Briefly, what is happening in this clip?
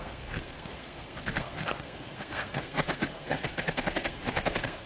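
Felting needle stabbing repeatedly into a small ball of wool roving, shaping a needle-felted cat head: fast runs of sharp pokes in bursts with short pauses between.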